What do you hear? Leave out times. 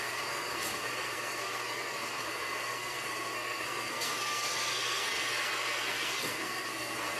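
Pacific Tri-Arco 35-ton hydra-mechanical press brake running with a steady motor hum.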